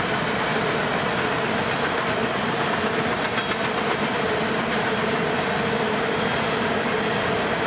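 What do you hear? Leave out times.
CSX freight locomotive's air horn blowing as it passes.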